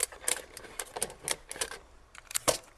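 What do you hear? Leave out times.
Aluminium foil crinkling and sticky tape being pressed down by hand on a cardboard box: a run of small, irregular crackles and clicks.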